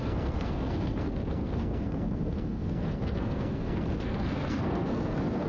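Steady wind buffeting a camera's microphone on a car moving at highway speed, over a low rumble of tyres on the road.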